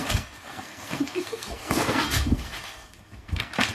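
Wrapping paper rustling and a few short knocks as a boxer dog noses into an opened present's cardboard box.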